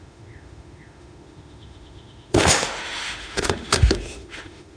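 A single .22LR shot from a Ruger Precision Rimfire bolt-action rifle about two and a half seconds in, followed about a second later by a quick run of sharp metallic clicks as the bolt is cycled. Faint bird chirps come before the shot.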